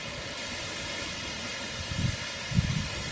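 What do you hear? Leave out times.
Steady outdoor background noise.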